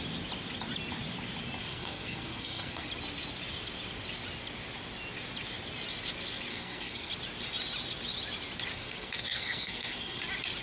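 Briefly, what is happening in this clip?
Outdoor bush ambience.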